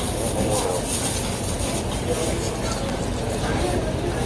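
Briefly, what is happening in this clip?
Restaurant background noise: indistinct voices over a steady low rumble.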